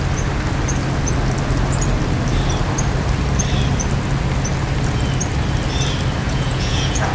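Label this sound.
cardinal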